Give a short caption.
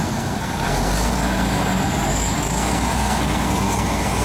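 Diesel engine of heavy construction machinery running under load.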